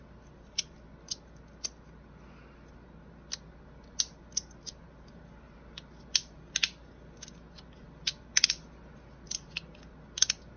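Double-sided magnetic fidget slider with smooth plastic plates clicking as the halves are slid and snap from one magnet position to the next: about a dozen small sharp clicks at uneven intervals, some in quick pairs or threes.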